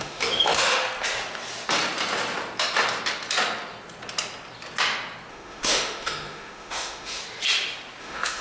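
Footsteps on a bare tile floor in an empty house, about two steps a second, with two sharper knocks, one about a second in and one about six seconds in.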